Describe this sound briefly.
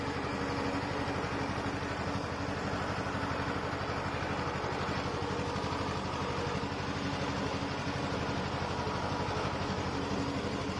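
Farm tractor's diesel engine running steadily under load while pulling a tillage implement through the soil, heard from the driver's seat.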